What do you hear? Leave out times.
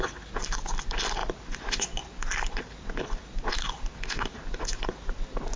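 Close-miked chewing of a purple gummy ball candy.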